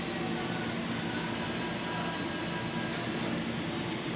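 Steady hiss of compressed air from a spray gun coating a tubular steel frame, over a constant low hum.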